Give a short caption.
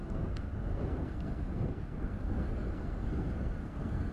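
A vehicle driving on the road, with steady engine and road noise.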